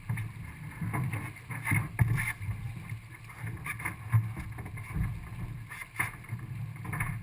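Wind buffeting the microphone aboard a small racing sailboat under way, a steady low rumble, with scattered knocks and rustles from the crew working lines on deck.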